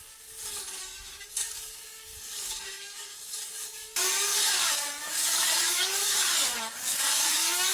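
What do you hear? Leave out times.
Cordless electric grass trimmer running with a steady motor whine whose pitch wavers and dips as it bogs in the grass.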